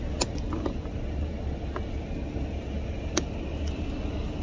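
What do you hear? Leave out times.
Steady low rumble of a vehicle under way, with a few faint clicks.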